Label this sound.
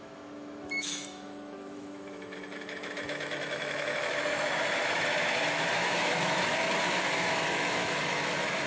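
planetary mixer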